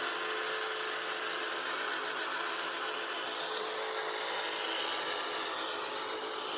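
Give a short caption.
Electric RC car motor whining at full throttle as the car does a burnout, its tyres spinning against the ground with a steady, loud scrubbing hiss.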